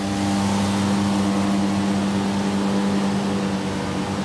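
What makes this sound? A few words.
tractor engine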